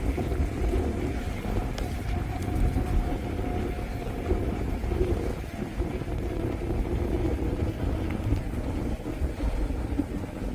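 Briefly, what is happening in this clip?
Mountain bike ridden at cycling speed.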